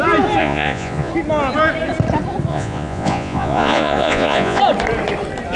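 Footballers' voices shouting and calling across the pitch, with a sharp thud of a ball being kicked a little past one and a half seconds in, the loudest sound, and a lighter kick about a second later.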